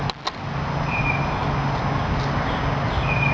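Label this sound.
bullet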